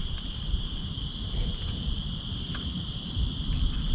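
Steady high-pitched trilling of calling insects, with a low rumble and a couple of faint clicks.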